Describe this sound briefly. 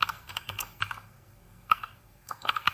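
Computer keyboard typing: short runs of quick keystrokes separated by brief pauses.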